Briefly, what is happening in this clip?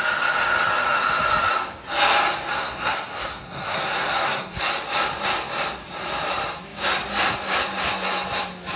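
Woodworking tools rasping on wood.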